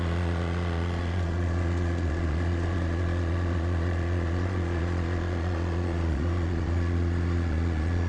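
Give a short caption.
Yamaha Grizzly ATV engine running steadily under way on a dirt trail, heard from a camera mounted on the machine.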